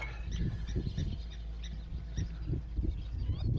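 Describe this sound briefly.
Wild birds chirping and calling.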